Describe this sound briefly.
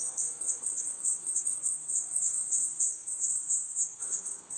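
Black redstart nestlings begging.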